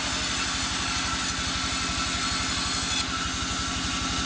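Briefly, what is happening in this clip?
Sawmill bandsaw running and cutting soft albasia (sengon) timber: a loud, steady machine drone with a high whine over it, while the hiss of the blade in the wood rises and falls a few times.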